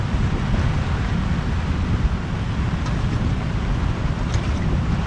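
Strong storm wind buffeting the microphone over the rush of sea waves: a steady, heavy rumbling noise, with a few faint small ticks.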